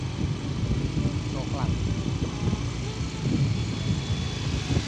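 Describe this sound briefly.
Steady rumble of street traffic, with cars and a motor scooter passing close by.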